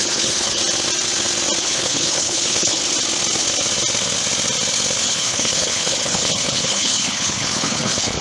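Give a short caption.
Small petrol engine of a portable band sawmill running at high speed as the band blade saws lengthwise through a squared log: a steady engine drone under a loud sawing hiss.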